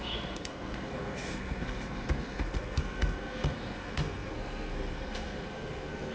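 Computer keyboard keys tapped in a quick run of about eight keystrokes, typing a short command, a little under two and a half seconds in. Under it is a steady background hum.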